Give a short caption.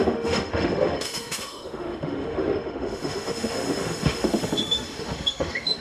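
Bogie tank wagons of a freight train rolling slowly past, their wheels clicking rapidly over the rail joints with a steady rumble.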